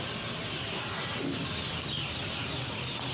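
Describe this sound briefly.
Chickens clucking now and then over a steady high hiss of outdoor background noise.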